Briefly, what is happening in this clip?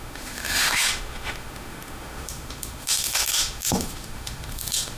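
Sheet of sandpaper being handled and wrapped around a small wooden drum: papery rustling and scraping in several short bursts, with a few small clicks.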